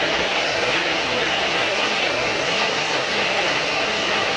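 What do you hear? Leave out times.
Jet airliner engines making a steady, loud rushing roar.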